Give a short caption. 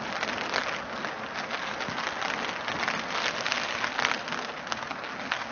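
Steady rain: a dense patter of many fine drop hits.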